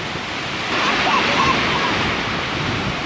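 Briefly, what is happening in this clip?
Surf washing onto a sandy beach, with wind buffeting the microphone.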